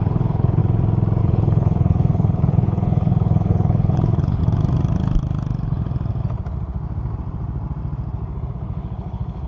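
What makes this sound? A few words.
motorcycle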